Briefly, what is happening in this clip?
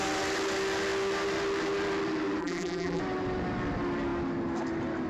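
Several racing sport motorcycles running at high revs on a race track. Their engine notes step up and drop with gear changes and fall away as they pass, one after another.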